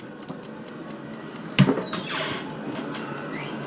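A single sharp knock about two seconds in, followed by a brief rustling noise and a short rising squeak near the end, over quiet room noise.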